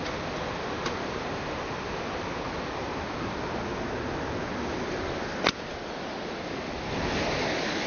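Surf washing ashore with wind rumbling on the microphone, a little louder near the end as the water's edge comes close. A single sharp click about five and a half seconds in.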